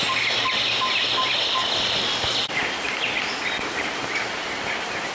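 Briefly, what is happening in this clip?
Rainforest ambience.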